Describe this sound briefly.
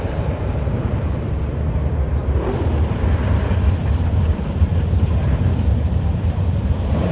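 Drag-racing cars' engines at full throttle running down the strip.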